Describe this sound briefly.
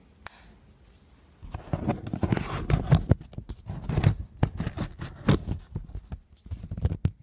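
A large cardboard shipping box being opened and handled: irregular scraping, tearing and rustling of cardboard and packing tape.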